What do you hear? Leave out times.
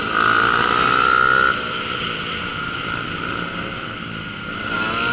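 Dirt bike engine running and revving as it rides in a pack of motorcycles, heard from the rider's helmet with steady wind and road noise.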